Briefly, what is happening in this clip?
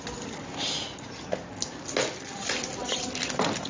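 Sellotape being picked at and peeled off a small cardboard box.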